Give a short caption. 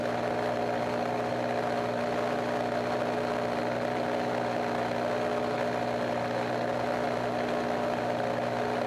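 Kolb Kolbra ultralight's engine and propeller droning steadily, heard from inside the cockpit.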